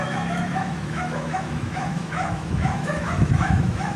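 An animal calling over and over, short yelping calls about three a second, with low knocking and rustling from handling about three and a half seconds in.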